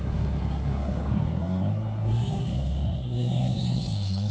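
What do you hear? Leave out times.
A Nissan S13 Silvia's engine revving hard as the car pulls away.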